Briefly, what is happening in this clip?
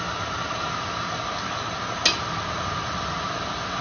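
Water at a rolling boil in a pan on a gas burner with spinach blanching in it, a steady hiss.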